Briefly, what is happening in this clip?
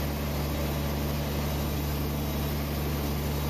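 Large sawmill band saw running steadily as its blade cuts lengthwise through a big log: a loud, even drone with a deep, constant motor hum underneath.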